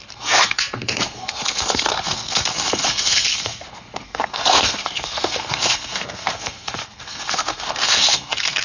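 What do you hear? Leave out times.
Plastic wrap torn off a trading-card blaster box and a foil card pack ripped open by hand.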